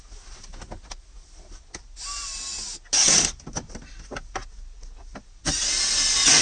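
Handheld cordless power driver whirring in short bursts, three times, the last about a second long, with light clicks and knocks from parts being handled.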